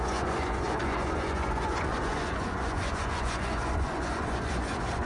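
A towel rubbed by hand over the oxidized, rust-pitted paint of a 1976 Impala's steel fender: a steady, faintly gritty scrubbing as the paint cleaner works off the buildup.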